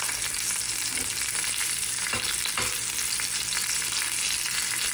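Red bell pepper pieces sizzling in hot oil in a nonstick frying pan, softening as they roast. Metal tongs turn them, with two sharp clicks against the pan a little past two seconds in.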